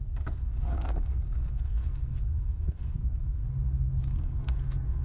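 A steady low rumble with a held low hum in its second half, over small clicks and a brief squelchy scrape as thickened epoxy is squeezed from a plastic syringe into holes drilled in a fibreglass deck.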